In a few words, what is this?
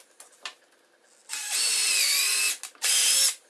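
drill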